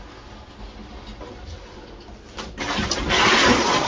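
Cardboard box being slid across a hard floor: a rough scraping rustle that starts about three seconds in and lasts just over a second, after faint room noise.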